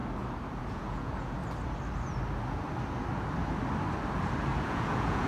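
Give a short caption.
Street traffic: cars passing one after another over a steady low rumble.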